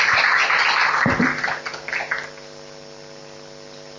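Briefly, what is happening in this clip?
Audience applauding.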